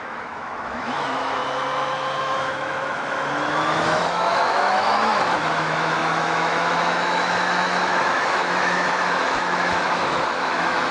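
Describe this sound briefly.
Motorcycle engine heard from the bike itself, accelerating and shifting up through the gears, its pitch climbing and dropping back with each shift, over steady wind and road noise.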